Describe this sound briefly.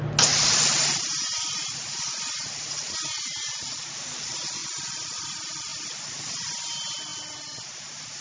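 Abrasive tool working the steel of a reciprocating-saw blade.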